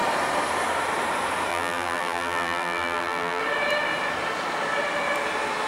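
Steady road-traffic noise of cars passing on a wet road, with faint, distant two-tone emergency sirens of fire service vehicles moving away.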